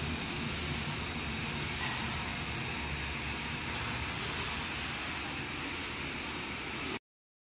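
Vertical flat-glass washing machine running: a steady mechanical hum with a hiss over it, which cuts off abruptly about six and a half seconds in.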